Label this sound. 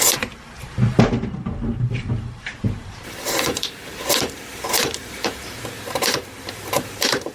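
knife chopping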